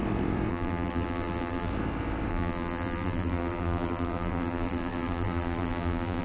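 Motorcycle engine and exhaust running steadily at riding speed, a loud, continuous drone of engine notes.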